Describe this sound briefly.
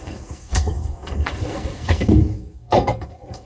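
Knocks, clunks and rubbing of a trailer dinette table being handled, as the tabletop is tilted and its two stainless-steel legs are fitted into floor-mounted pedestal bases. The knocks come irregularly throughout.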